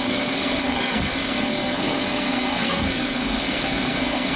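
Small CNC lathe cutting a thread in free-cutting mild steel with a full-form carbide threading insert, under the steady hiss of a compressed-air coolant spray mister. A low hum from the machine dips briefly about every two seconds.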